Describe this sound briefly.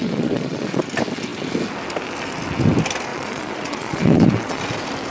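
Wind buffeting the camera's microphone on a moving bicycle: a steady rushing hiss with irregular low gusts that swell and fade.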